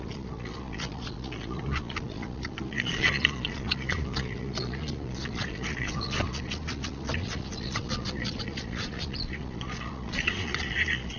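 Fingers scraping and raking dry, gravelly soil, with a steady crackle of small crunches and ticks from grit and pebbles. Busier stretches of scraping come about two and a half seconds in and again near the end.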